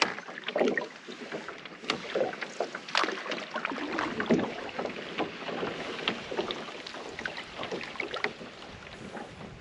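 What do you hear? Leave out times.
Canoe paddling.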